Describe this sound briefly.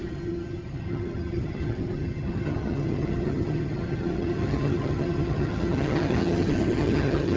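A diesel freight train rolling past at close range. The trailing locomotives give way to tank cars, covered hoppers and double-stack container cars, their wheels running continuously over the rails.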